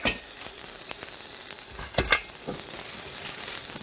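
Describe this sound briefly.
Meat sizzling on a barbecue grill: a steady hiss.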